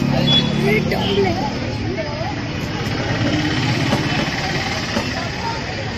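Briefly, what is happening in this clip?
Indistinct background voices over a steady low engine-like hum.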